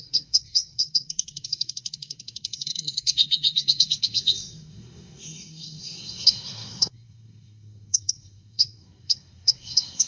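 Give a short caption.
Fischer's lovebird giving its long, fast chattering call ('ngekek').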